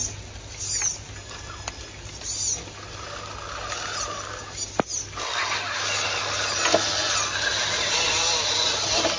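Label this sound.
RC car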